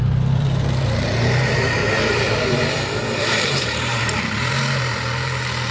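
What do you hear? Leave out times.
Side-by-side UTV engine running, heard from on board.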